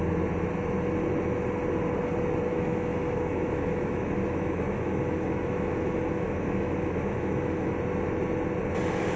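Isuzu Elf drill truck running with its crane hydraulics working as the boom swings the auger: a steady whine over a low engine hum. A hissing noise joins about nine seconds in.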